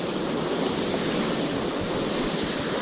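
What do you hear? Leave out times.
Steady rush of a fast, shallow stream running over rocks. A few brief low bumps of wind on the microphone break through.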